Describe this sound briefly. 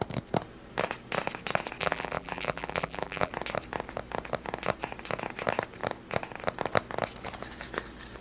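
Close-up ASMR tapping and scratching, a fast, irregular run of small clicks and taps.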